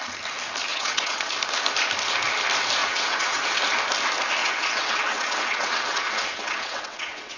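Audience applauding, a dense patter of many hands clapping that dies away shortly before the end.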